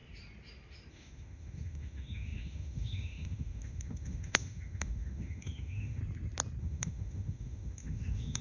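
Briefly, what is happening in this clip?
Woodland birds singing over a low rumble while a wood campfire crackles.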